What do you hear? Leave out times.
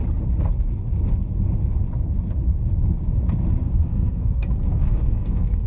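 Inside the cab of a Fiat Toro pickup with its 2.0 turbodiesel four-cylinder, driving on a dirt road at around 55 km/h: a steady low rumble of tyres and engine, with scattered sharp ticks and knocks from the rough surface.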